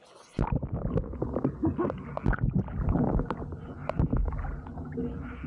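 Water sloshing and slapping against a camera held at the waterline beside a kayak: a rumbling gurgle full of sharp knocks, starting about half a second in.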